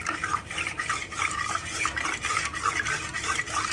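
Steel spoon stirring maida flour batter in a stainless steel mug: a continuous run of light scraping and clinking against the cup's sides.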